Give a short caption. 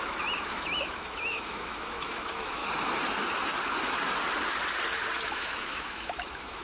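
Nature ambience.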